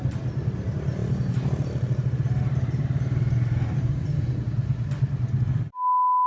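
A motorcycle tricycle's engine drones steadily from inside its sidecar. About six seconds in, all sound cuts out and a single steady beep tone, an edited-in bleep, sounds alone for about a second before the engine noise returns.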